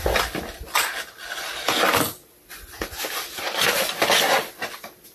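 Packaging being rustled and handled as items are taken out of a mailed package, in about four short bursts with small clicks between.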